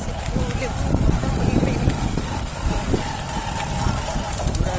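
Wind buffeting the microphone: a gusty low rumble.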